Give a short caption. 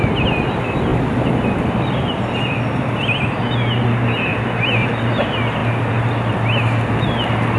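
Outdoor waterside ambience.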